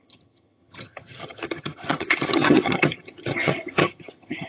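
Cardboard and plastic packaging being handled and torn open, crinkling and rustling with many small clicks and one sharp snap about four seconds in.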